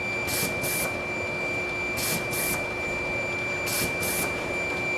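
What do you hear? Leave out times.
Manju-making machinery running: a steady whine under a rough rubbing noise.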